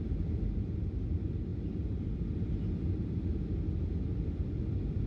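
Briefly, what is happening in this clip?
Steady, deep cabin rumble inside a Boeing 737-800 in flight: the drone of its CFM56-7B engines and the rush of air past the fuselage, heard from a window seat.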